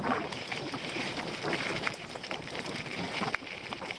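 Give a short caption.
Mountain bike descending a rocky dirt trail: tyres rolling and crunching over dirt and stones, the bike rattling over rough ground, with steady wind buffeting on the camera microphone.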